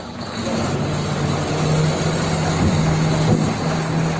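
Vehicle engine running steadily: a low, even drone that grows a little louder about a second in.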